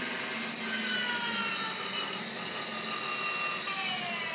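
Harrison Alpha 550 CNC lathe's spindle and 15 hp drive running at high speed, with several whining tones gliding down in pitch as the spindle slows down.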